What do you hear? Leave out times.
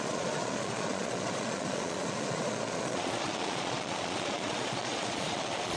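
Shallow, rocky river rushing steadily over stones, a constant watery hiss.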